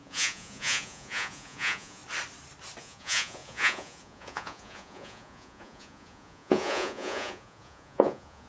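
Scraping strokes in packed moulding sand on a wooden casting flask, about two a second, as the gate is cut into the mould. Then a longer scrape and a sharp wooden knock as the flask is slid and set down on its board.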